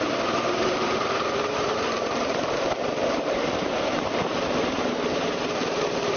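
Go-kart's small petrol engine running at speed, heard from the driver's seat, loud and continuous, its pitch rising and falling a little as the kart is driven through the corners.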